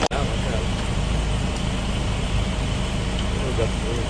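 Off-road 4x4 engine running as a low, steady rumble while the vehicle climbs a rocky slope. The sound cuts out for an instant a fraction of a second in.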